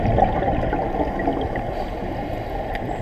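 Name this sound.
scuba bubbles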